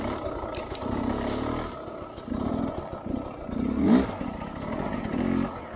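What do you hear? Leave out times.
Sherco 250 dirt bike engine ridden at low speed on a rough trail, revving up and down in short throttle blips, with occasional knocks.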